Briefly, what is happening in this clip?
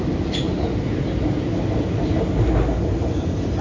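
Steady rumble of wheels and running gear heard from inside a moving MTR Q-Train metro car as it rolls alongside a station platform.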